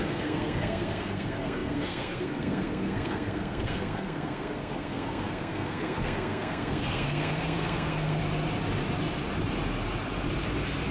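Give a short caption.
Hong Kong double-decker electric tram running along its street track, a continuous low rumble of the tram in motion mixed with the surrounding city traffic.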